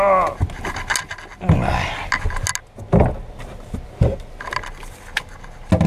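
Irregular clinks, scrapes and a few heavier knocks of hand tools and a person shifting around on the bare metal floor pan of a car cabin stripped of its seats. A short vocal sound, like a grunt or breath, comes near the start.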